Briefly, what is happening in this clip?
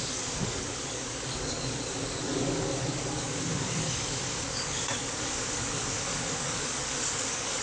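Steady buzzing of many honeybees flying around a hive opened for inspection, the colony stirred up into the air.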